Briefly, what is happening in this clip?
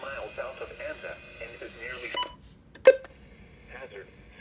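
NOAA Weather Radio broadcast heard through a weather alert radio's small speaker: a voice reading out a severe thunderstorm warning.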